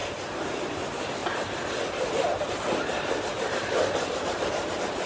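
Watercolour crayon rubbing across cartridge paper on a flip-chart pad: faint, repeated colouring-in strokes.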